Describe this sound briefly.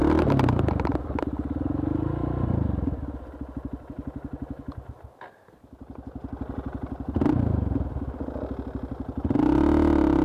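Trail motorcycle engine running hard and revving over rough ground.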